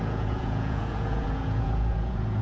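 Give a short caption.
Sea Ray motor yacht's engines running with a steady low drone and no change in speed.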